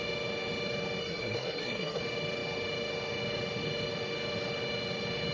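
Steady electrical hum and hiss, with several constant tones and no other sound.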